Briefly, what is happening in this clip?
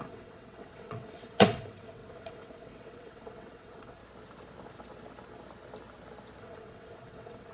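A pot of azuki beans simmering, bubbling steadily, while a metal ladle skims off the scum.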